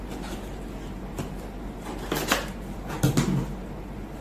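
Cardboard box being handled and opened by hand: two short scraping rustles about two seconds in and again a second later, the second with a dull bump.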